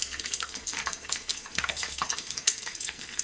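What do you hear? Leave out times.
Milk-and-egg-soaked bread slices frying in hot oil in a frying pan: a steady sizzle dotted with many small crackling pops.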